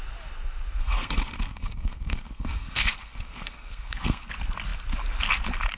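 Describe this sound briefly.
Water splashing and sloshing around a Boston Terrier as it wades and paddles in shallow surf, heard up close from a camera on its back, over a steady low wind rumble on the microphone.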